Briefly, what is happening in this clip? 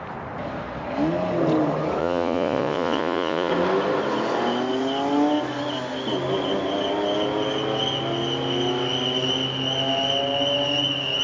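Dodge Hellcat's supercharged V8 revving through a burnout.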